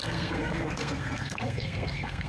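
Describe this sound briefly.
Hands washing vegetables in a stainless steel bowl of water: splashing, sloshing and small knocks.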